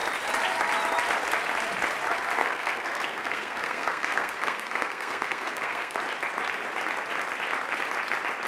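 An audience applauding, dense steady clapping from many hands that eases slightly toward the end.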